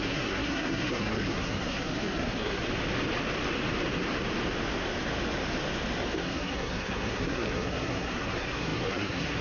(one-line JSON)
{"title": "late aftrenoon sea, Novigrad - while reading, silently", "date": "2014-07-14 17:08:00", "description": "storm approaching, sea waves, crustaceans, book leaves", "latitude": "45.32", "longitude": "13.55", "timezone": "Europe/Zagreb"}